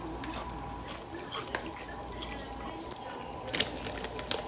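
A foil snack bag of Doritos crinkling and crackling as a hand reaches inside, the crackles thickest near the end, with scattered lighter clicks before.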